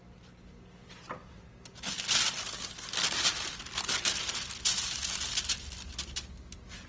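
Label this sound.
plastic sheeting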